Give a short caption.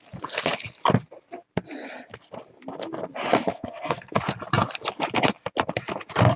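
Hands handling a sealed Five Star baseball card box and its foil-wrapped pack: irregular clicks and taps of the cardboard box, with crinkling of the foil wrapper.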